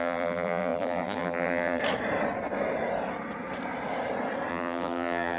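Propane torch burning with a steady rushing hiss as it heats the stainless burn chamber of an oxalic acid vaporizer, with a few light clicks from about a second to three and a half seconds in.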